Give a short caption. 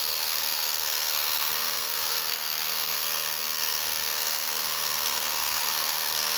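Makita DHR182 18 V cordless rotary hammer, fitted with a HEPA dust-extraction attachment, drilling into a concrete block.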